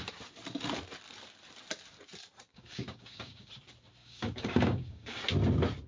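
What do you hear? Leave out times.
Knocks, scrapes and thuds of a heavy lithium battery being lowered into a wooden locker and shifted into place.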